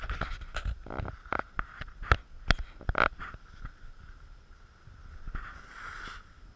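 Skis sliding and scraping over snow on a downhill run, with wind on the microphone and irregular sharp knocks and clicks throughout.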